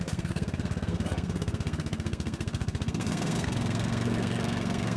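Riding-mower engine on a mud mower, running under load with a fast, even chugging pulse. About three seconds in it picks up speed and turns smoother and a little louder.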